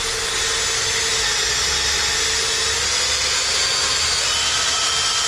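Cordless drill running steadily, spinning an aluminium reel-stripper cone that winds fishing line off a big-game reel: a continuous motor whine with line hiss. Its tone changes and it gets slightly louder about four and a half seconds in.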